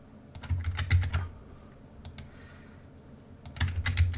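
Typing on a computer keyboard: two short runs of quick keystrokes, about a second in and again near the end, with a single key press between them.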